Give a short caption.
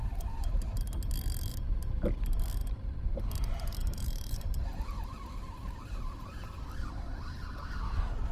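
Fishing reel whirring and clicking as a hooked snook is fought on a bent rod, over wind rumbling on the microphone.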